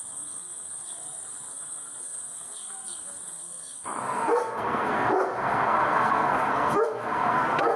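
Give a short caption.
German shepherd dogs barking.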